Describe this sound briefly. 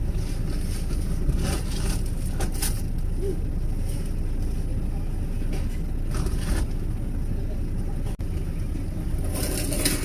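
Car engine running with a steady low rumble, with scattered light knocks and clicks over it.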